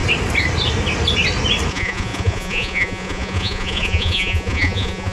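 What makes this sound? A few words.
bird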